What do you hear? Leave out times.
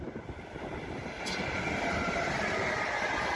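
Intermodal container freight train passing close by: the steady loud rolling noise of its wagons' wheels on the rails, with clattering clicks over rail joints.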